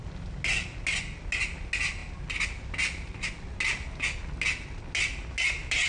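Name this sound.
wok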